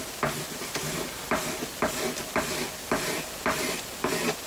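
Soft, regular ticking, about two ticks a second, in a quiet small room.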